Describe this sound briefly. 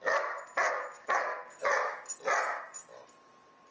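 German shepherd puppy, about four to five months old, barking in a temper tantrum.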